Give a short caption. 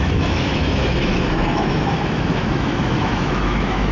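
City street traffic.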